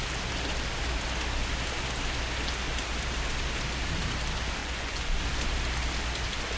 Four Thunder Claps from a line of storms that passed through Owensboro in Western KY Dec 10 2021. Sorry but I did not edit the clipping - which is not really that bad.